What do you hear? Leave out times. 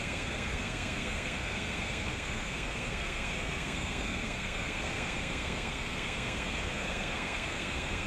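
Rushing whitewater rapids and a waterfall, loud and steady throughout.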